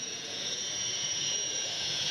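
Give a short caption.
HO scale model train running past on the layout track: a steady high whine over a hiss.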